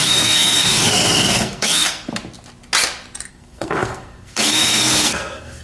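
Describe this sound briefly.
Cordless drill with a countersink bit boring counterbore holes into pine.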